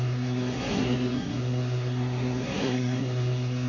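Beechcraft Baron B55's twin piston engines and propellers droning steadily in level flight, with a slow pulse about every two seconds.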